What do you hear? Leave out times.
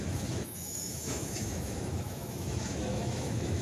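Freight train of boxcars and tank cars rolling past at close range: a steady rumble of steel wheels on the rails, with high-pitched wheel squeal coming and going.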